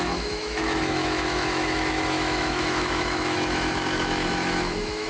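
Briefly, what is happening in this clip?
Jigsaw cutting through the sheet-steel roof of a Mazda B2200 pickup cab, the motor and blade running steadily as it saws along the line.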